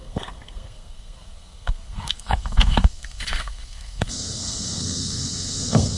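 Water splashing and knocks as a just-caught small bass is handled at the surface beside a kayak, with the camera dipping under the water and coming back out; several sharp knocks come near the middle. About two-thirds of the way in, a steady high hiss takes over.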